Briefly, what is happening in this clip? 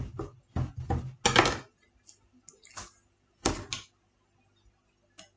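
Kitchen knife cutting oranges and knocking against a plastic cutting board on a table.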